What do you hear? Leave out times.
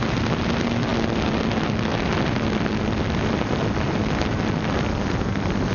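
Electric motors and propellers of a DJI Flame Wheel multirotor drone droning in flight, heard from its onboard camera, with wind rushing over the microphone.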